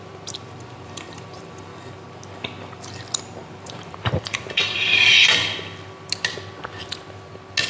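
Close-miked eating of fried flat rice noodles: a spoon and fork click and scrape on a stainless steel platter. About halfway through comes a loud wet slurp lasting about a second as a mouthful goes in.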